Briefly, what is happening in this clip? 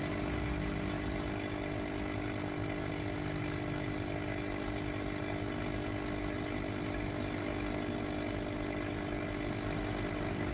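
Small aquarium pump humming steadily, with air bubbling up through the water of a goldfish bowl.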